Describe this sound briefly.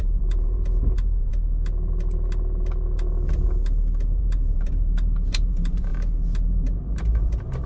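Mercedes-Benz S320 CDI (W221) driving, heard from inside the cabin: a low engine drone and tyre rumble.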